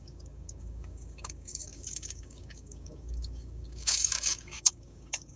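Chewing a mouthful of toasted bagel sandwich, with scattered small crunches and clicks. About four seconds in comes a louder burst of paper wrapper crinkling as the sandwich is set back into its wrapper.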